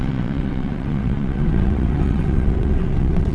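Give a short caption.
Low, steady rumble inside a Mercedes car's cabin as it pulls away slowly from a stop.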